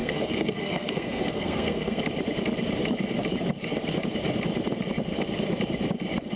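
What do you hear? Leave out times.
Narrow-gauge steam locomotive Loch, a Beyer, Peacock 2-4-0 tank engine, running along the line, heard from on board: a steady, continuous rumble of the working engine and its wheels on the rails.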